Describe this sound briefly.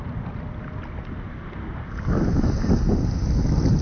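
Ocean water and surf around a GoPro at water level, with wind buffeting the microphone.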